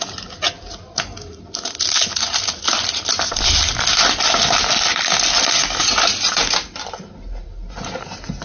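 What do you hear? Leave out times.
Toy packaging being handled and opened: wrappers tearing and crinkling, with scattered sharp clicks and snaps of plastic.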